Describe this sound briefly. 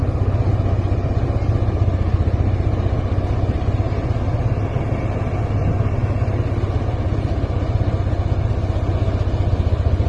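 Engine-driven portable rice thresher running steadily while threshing rice stalks, a constant low engine hum that does not change pace.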